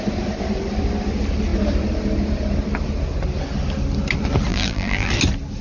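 Wind rumbling on the microphone while the camera is carried, then two sharp clicks about a second apart near the end, after which the wind noise drops away.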